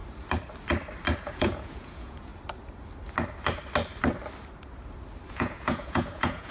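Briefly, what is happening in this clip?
A wooden baton striking the spine of a fixed-blade knife (JaktKit KNV2) to drive it through a maple branch.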